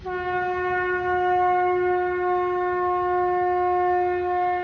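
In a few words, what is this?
wind instrument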